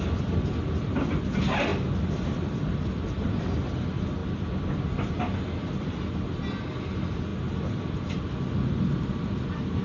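Steady low rumble of a moving passenger train heard from inside an economy-class carriage as it runs over the rails, with one brief, sharper, louder noise about one and a half seconds in.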